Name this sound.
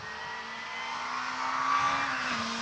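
rally car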